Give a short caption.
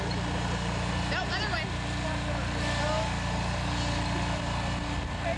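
Lawnmower engine running steadily under people's voices.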